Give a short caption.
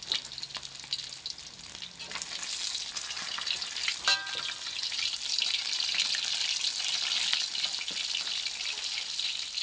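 Red arowana steaks deep-frying in hot oil in a wok: a constant sizzle peppered with many small crackles and pops.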